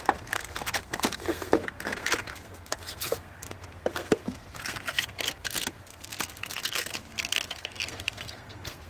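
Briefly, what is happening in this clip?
Unboxing a model locomotive: a card presentation box and clear plastic tray and bag are handled, crinkling.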